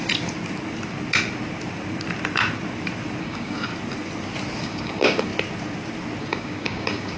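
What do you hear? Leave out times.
Water-dipped slate pencil being bitten and crunched between the teeth: sharp, separate crunches.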